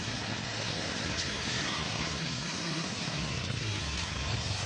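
Steady road traffic: a continuous low engine rumble from passing motor vehicles, with an even hiss of road noise over it.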